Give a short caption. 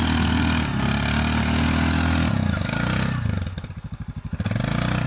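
Russian Mechanics RM 650-2 quad bike engine revving in repeated surges as it pushes through deep mud.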